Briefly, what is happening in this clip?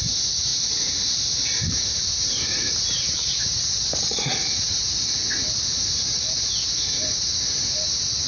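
Steady high-pitched chorus of insects.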